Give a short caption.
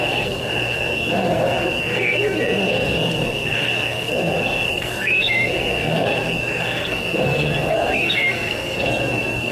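Ambient soundscape fading in: a steady high whistling tone over a low hum.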